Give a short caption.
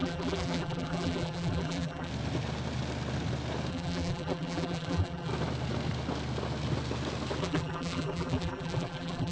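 Heavy rain beating on a car's roof and windshield, heard from inside the cabin over the steady hum of the car's idling engine.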